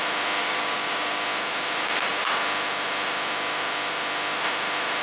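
Three small hard-plastic clicks about one and a half seconds in, the last the loudest, as Nerf blaster shell parts are fitted together, over a faint steady hum.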